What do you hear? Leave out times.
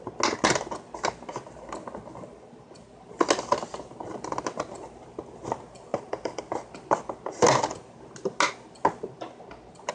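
A cardboard Funko Pop box with a plastic window being handled close to the microphone: scattered taps, clicks and short crinkling rustles.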